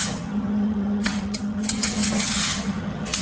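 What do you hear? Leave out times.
Wire-feed (MIG) welder stitch-welding a sheet-steel firewall.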